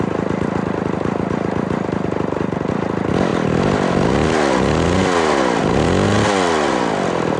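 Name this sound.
chainsaw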